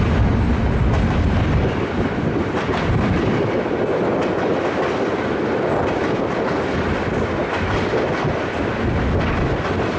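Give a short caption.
Norfolk Southern freight train of gondola cars rolling past, wheels clicking over rail joints over a steady rumble.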